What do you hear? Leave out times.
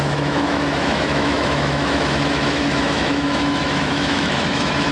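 Freight train passing close by: its GE diesel locomotives' engines drone steadily as they go past.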